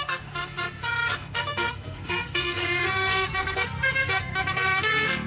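Basuri telolet horn on a tour bus playing a quick tune of short, changing notes. A low engine rumble grows near the end as a vehicle pulls up.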